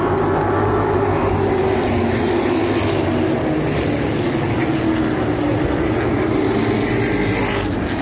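A pack of Sportsman-class short-track race cars racing past, their engines blending into one loud, steady drone that rises and falls a little in pitch as the cars go through the turn.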